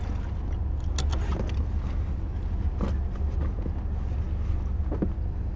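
Steady low rumble of an idling car heard inside the cabin, with rustling and a few sharp clicks as a bag and clothes are handled on the back seat.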